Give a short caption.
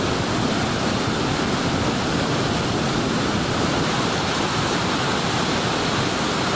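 Steady rushing of mountain stream water and a small waterfall.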